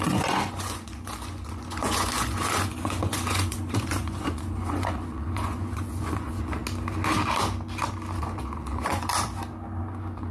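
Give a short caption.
Black plastic courier mailer bag crinkling and rustling as it is handled, cut open with scissors and torn apart, in irregular crackles with a few sharper snaps, over a steady low hum.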